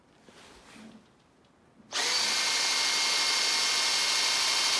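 Power drill driving a Wolfcraft drill-powered transfer pump: it starts about one and a half seconds in, spins up with a brief rising whine and runs steadily at full speed. The owner is not convinced the pump is actually moving the diesel.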